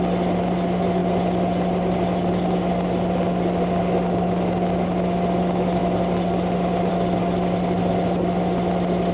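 Thunder Laser Bolt CO2 laser engraver running a raster engrave on a glass mug held in a rotary: a steady machine hum with a constant low drone and a higher whine as the head sweeps back and forth.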